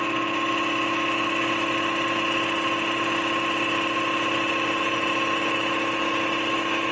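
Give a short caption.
Campbell Hausfeld 60-gallon twin-piston air compressor with a 3.2 hp 240-volt motor running steadily, pumping its tank back up after cutting back in, on the way to its 135 psi shutoff.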